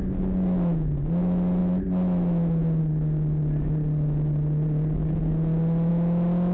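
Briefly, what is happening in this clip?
Rally car engine heard loud from inside the cabin, pulling hard at high revs on a stage.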